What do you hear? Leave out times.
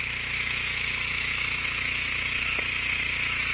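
An engine running steadily under a constant hiss of wind and water.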